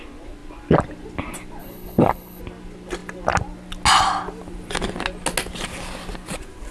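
Close-miked swallowing of water from a plastic water bottle, with two distinct gulps in the first few seconds. After that comes a short breathy burst, then a cluster of sharp clicks and crackles from the plastic bottle being handled.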